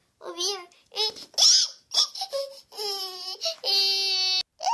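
High-pitched wordless baby-like babbling and crying calls, gliding up and down, with two longer held notes in the middle, the second cutting off sharply.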